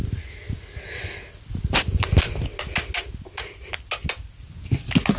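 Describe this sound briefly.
Long-haired guinea pig eating dry hay.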